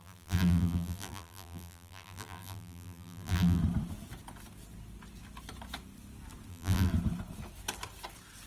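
Yamaha RX100 two-stroke single being kick-started three times, about three seconds apart. Each kick is a clack followed by a short burst of the engine turning over, which fades without the engine catching. This is a failing cold start, which the owner puts down to the bike standing in rain all night.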